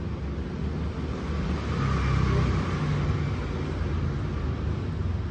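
Steady low rumble that swells for about a second and a half, starting about one and a half seconds in, then eases back.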